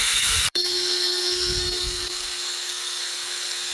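Cordless drill boring a tap hole into a maple trunk: the motor runs with a steady whine as the bit cuts into the wood, with a brief break about half a second in, and stops near the end.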